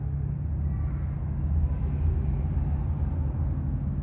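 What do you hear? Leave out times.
Steady low hum with a fluctuating low rumble under it: background room noise in a large shed. The locomotive is cold and silent.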